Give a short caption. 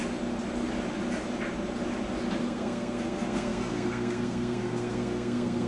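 Clothes dryer running.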